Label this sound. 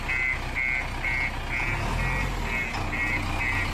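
backup alarm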